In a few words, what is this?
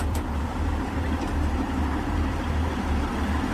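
diesel locomotive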